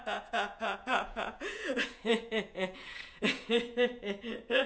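A woman laughing hard and continuously in quick pitched bursts, with a breath drawn in about two and a half seconds in. It is deliberate laughter-yoga laughing, acted as laughing too hard to speak.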